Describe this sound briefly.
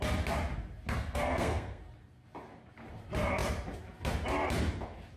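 Boxing gloves striking focus mitts in quick combinations: bursts of sharp slaps, a few at a time, with short pauses between.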